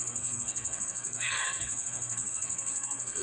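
Crickets chirping: a steady, high, rapidly pulsing trill that runs on without a break.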